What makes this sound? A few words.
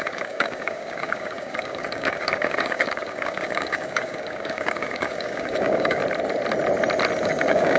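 wind noise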